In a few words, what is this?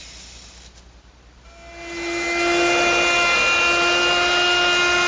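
router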